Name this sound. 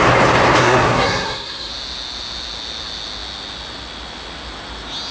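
locomotive, insects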